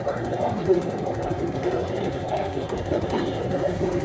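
A steady, rattling engine drone with indistinct voices talking over it.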